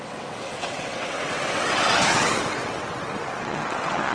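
Cars driving past on a road one after another: the noise of tyres and engines swells to a peak about two seconds in as one car passes, and a second car draws close near the end.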